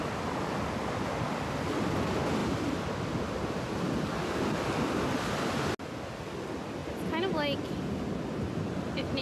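Ocean surf breaking and washing up a sandy beach, a steady wash of noise. About five and a half seconds in it drops abruptly to a quieter level of surf.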